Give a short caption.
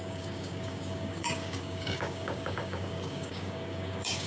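Metal spoon clinking against a non-stick pan and a glass mixing bowl as batter is spooned out.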